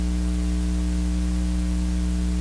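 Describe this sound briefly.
Steady electrical mains hum with a layer of hiss, unchanging, with no other sound: the noise floor of a silent archival film transfer.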